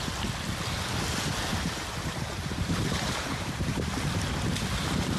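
Small lake waves washing onto a pebble shoreline, with wind blowing on the microphone.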